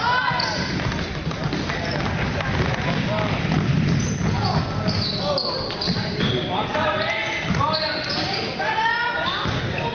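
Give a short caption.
Voices of players, coaches and spectators calling out in a reverberant gymnasium, with a basketball bouncing on the hardwood floor.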